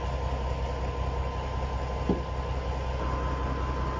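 A fishing boat's engine running steadily: a low, even hum with a faint steady whine above it.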